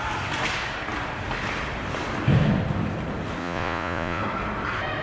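Ice hockey play on a rink: skate blades scraping and sticks on the ice, with one heavy thud about two seconds in.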